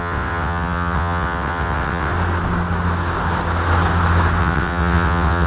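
Steady outdoor background noise: a low rumble with a hiss above it and a faint engine-like drone, growing a little louder past the middle.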